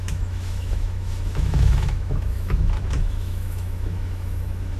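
Treadled spinning wheel running as fibre is drafted onto it: a steady low whir with a few soft clicks and rustles.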